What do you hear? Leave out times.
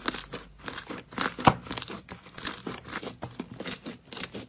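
Slime being pressed and squeezed by hand, giving dense sharp crackles and little pops.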